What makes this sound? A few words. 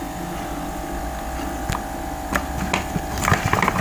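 knocks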